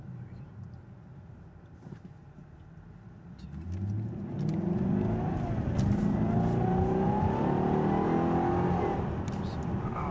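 A 2007 Jaguar XKR's supercharged V8, heard from inside the cabin. It runs at a low steady note at first, then about four seconds in it gets much louder and its pitch climbs for several seconds as the car accelerates hard.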